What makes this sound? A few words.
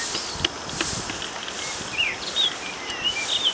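birds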